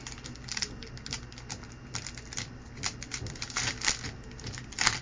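Thin clear plastic sleeve crinkling and crackling in the hands as a trading card is worked out of it, with irregular sharp crackles, the loudest about five seconds in.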